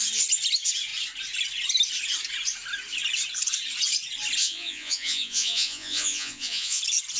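A flock of budgerigars in a cage chattering together: many overlapping high calls with no break.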